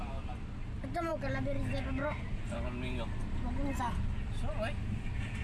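Steady low rumble of a vehicle's engine and road noise, heard from inside the moving vehicle, with people's voices talking over it.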